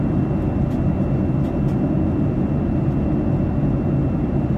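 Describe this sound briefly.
Steady cabin noise inside a Boeing 787 Dreamliner in flight: engine and airflow noise, strongest in the low range, with a faint steady high tone above it.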